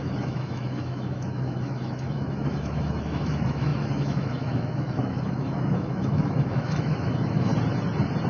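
Steady rumble of a car driving on a wet road, heard inside the cabin, with a few faint ticks along the way.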